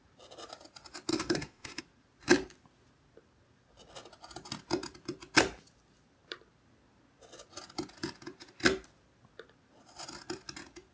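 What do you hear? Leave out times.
Carving gouge slicing shavings from a turned wooden lampshade by hand.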